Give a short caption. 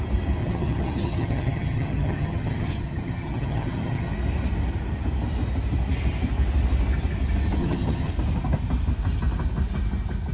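Freight train cars rolling past: a steady rumble of steel wheels on rail with clickety-clack and brief, faint wheel squeals.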